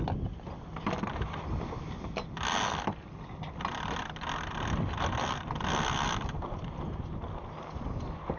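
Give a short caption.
Wind buffeting the microphone and water running along the hull of a small sailboat as it comes about, with several bursts of rustling sail and sheet noise and scattered clicks from the rigging and winch.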